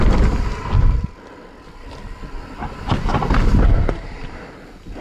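Mountain bike rattling and clattering over rough trail, with tyres and frame knocking over bumps in two loud rough spells about a second long, the second starting about two and a half seconds in.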